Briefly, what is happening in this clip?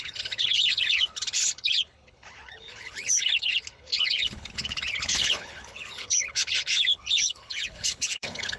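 Budgerigars chirping and chattering in quick, high twitters that break off abruptly a few times and resume.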